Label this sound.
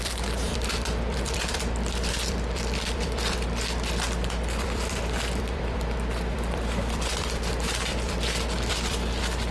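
plastic wrapper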